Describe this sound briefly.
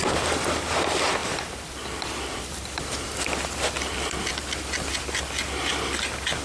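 Knife whittling a wooden stick, blade strokes shaving off wood.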